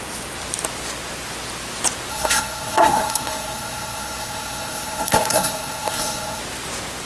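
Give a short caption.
Wooden shelter poles knocking together as the pole frame is taken down.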